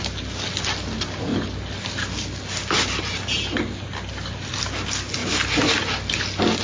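Long carving knife slicing deep-fried turkey on a wooden cutting board: faint, scattered clicks and taps of the blade on the board as meat and crisp skin are cut and pulled apart, over a low steady hum.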